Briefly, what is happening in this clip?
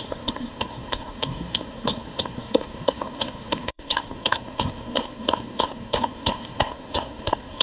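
Red chillies being pounded in a small mortar.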